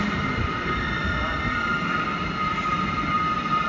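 NS DD-AR double-deck train moving along a station platform: a low running rumble of wheels on rail with a steady high whine over it.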